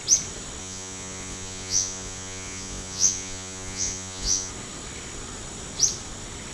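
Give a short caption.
Outdoor nature ambience: a steady high-pitched drone.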